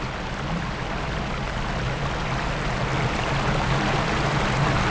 Soundscapes > Urban
A soundwalk around the Diana Memorial Fountain in Hyde Park, London. Water is pumped across a varied surface cut into the granite oval sculpture, flowing fast through narrow channels, splashing over textured surfaces, cascading down steps. Calm ripple sounds, babbling brooks, gushing torrents, turbulent bubbling… Backgrounds sounds include ring-necked parakeets, some low traffic sounds, planes and people talking. Recorded on a Zoom H5 with its standard X/Y capsule.